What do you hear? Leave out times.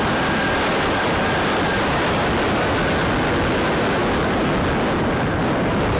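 Loud, steady wind rush on the microphone of a camera moving along a road, an even roar with no distinct events that covers any traffic sound.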